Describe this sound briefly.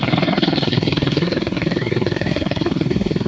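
A boat's engine running steadily with a fast, even beat.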